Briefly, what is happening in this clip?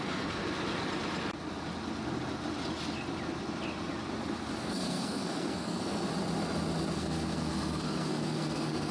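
Miniature grain mill running steadily as grain is fed through it, a dense mechanical running noise.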